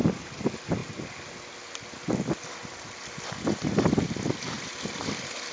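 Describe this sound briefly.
A steady hiss of water running into an above-ground pool from its PVC-pipe waterfall.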